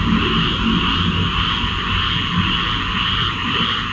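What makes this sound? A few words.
animal chorus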